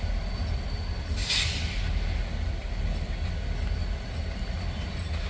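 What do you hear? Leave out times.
Freight train rolling slowly past: a steady, heavy rumble of the cars and wheels on the rails.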